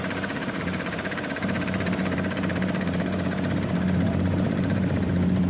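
A two-wheel walking tractor's single-cylinder diesel engine runs steadily under load as it pulls a loaded trailer, its firing beat even and its sound growing slightly louder over the few seconds.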